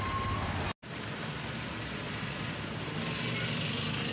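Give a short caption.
Sharp metal clicks and taps from handling motorcycle shock absorber parts over steady street-traffic noise.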